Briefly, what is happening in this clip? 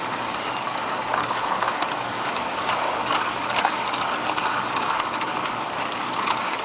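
Model railroad freight cars rolling past: a steady rolling hiss of small metal wheels on the track, with irregular light clicks and a few sharper clicks.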